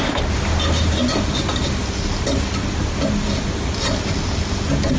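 A few faint, scattered clicks and light taps of a clamp lever being worked, tightening a plastic end stop onto its bar.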